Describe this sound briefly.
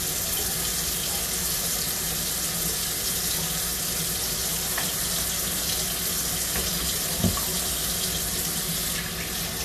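Kitchen faucet running steadily into a stainless steel sink while slices of raw beef liver are rinsed under the stream.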